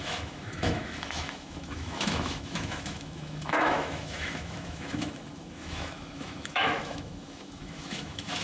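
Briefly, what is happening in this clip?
Fire poker knocking and clanking against burning logs and the steel firebox of an offset smoker, scattered through the stretch.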